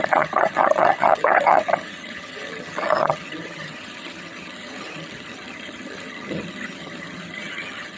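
Stone roller (nora) rubbed back and forth on a flat grinding stone (sil), crushing mustard seed and green chillies into paste: a quick run of rasping strokes, about four to five a second, that stops one and a half seconds in, with one more scrape about two and a half seconds in.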